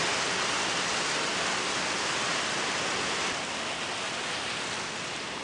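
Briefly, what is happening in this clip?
Heavy downpour of rain and hail.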